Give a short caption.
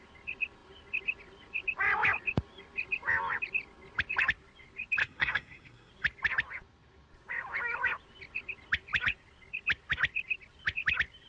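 Quail calling over and over in quick runs of short, high notes, with a lower, longer call now and then. It is a quail hunting lure call, the kind played at night.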